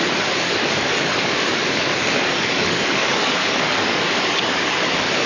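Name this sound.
weir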